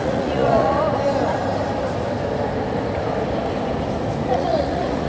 I hope that the main station hall will keep its Psychic powers even after the full scale remodel